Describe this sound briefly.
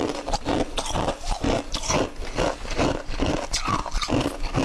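Thick, fluffy freezer frost crunching as a hand grabs and squeezes it, a quick unbroken run of crunches.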